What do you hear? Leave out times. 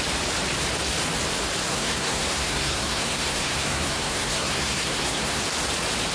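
Heavy downpour of rain falling steadily on a waterlogged yard and paving, an even hiss with no let-up.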